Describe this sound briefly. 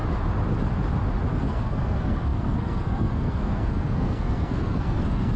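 Steady road and wind noise of a car driving, a constant deep rumble with a hiss over it.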